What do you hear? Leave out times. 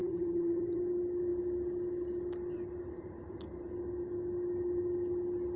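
A steady hum held at one pitch, with a low rumble underneath.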